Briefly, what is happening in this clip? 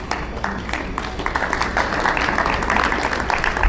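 Applause from a seated audience.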